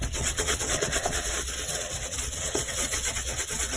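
Paintbrush scrubbing acrylic paint through a plastic stencil onto a glossy book page: a steady dry rubbing made of quick, repeated small strokes.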